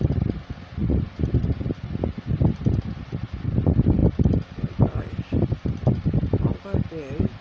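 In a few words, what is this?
microphone buffeting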